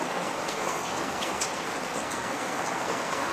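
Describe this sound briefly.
Heavy rain falling steadily on a concrete rooftop, a constant hiss with scattered sharper drop taps.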